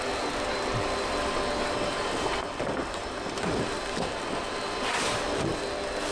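Large-format roll laminator running with a steady hum, pressing a protective film onto printed vinyl sheets, with crackles and rustles of the plastic film and sheet as they feed through the rollers, most of them about two and a half to five and a half seconds in.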